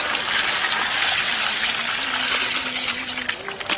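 Muddy water gushing out of a pipe in a heavy, steady rush that eases near the end, with a few sharp clicks just before it ends.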